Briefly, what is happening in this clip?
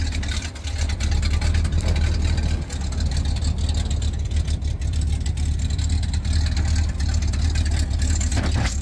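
1975 Chevrolet C65 truck's engine idling steadily.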